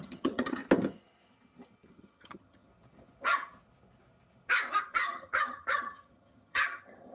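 Jack Russell Terrier puppies yapping in play: short high-pitched barks, one about three seconds in, then a quick run of about five and one more near the end. Close scuffling and knocks come first.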